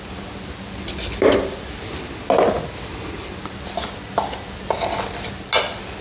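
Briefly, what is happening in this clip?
Scattered light taps and knocks of a spoon against a mixing bowl as dry cornflour is stirred.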